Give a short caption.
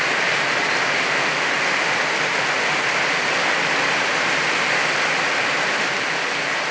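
Torrential rain pouring down in a steady, loud, even hiss.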